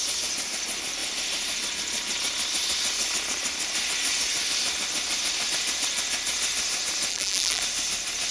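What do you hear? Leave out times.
Bell 205A-1 helicopter running on the ground with its Lycoming T53 turboshaft engine and rotors turning: a steady, loud turbine hiss with a fast, even pulse from the spinning rotor.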